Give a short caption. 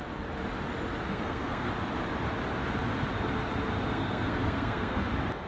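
Steady rushing run of the electric hovercraft's brushless-motor fans.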